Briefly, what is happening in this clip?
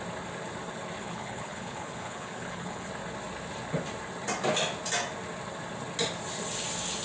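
Scattered light knocks and clinks as things are handled at a kitchen sink while raw meat is cleaned.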